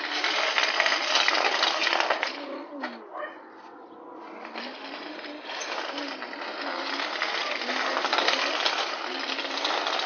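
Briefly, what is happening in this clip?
Radio-controlled model pickup driving over brick paving: its motor and gears whirring and its wheels rattling, growing louder as it nears.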